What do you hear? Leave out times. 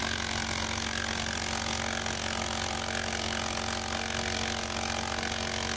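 Compact diesel tractor engine idling steadily, the low drone holding even throughout.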